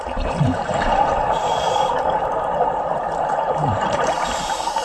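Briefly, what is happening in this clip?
Scuba regulator breathing underwater: steady gurgling of exhaled bubbles, heard through the camera housing.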